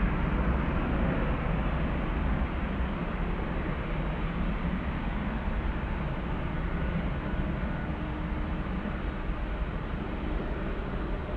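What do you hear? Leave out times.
Boeing 757's jet engines running at takeoff power, the rumble slowly fading as the airliner flies away.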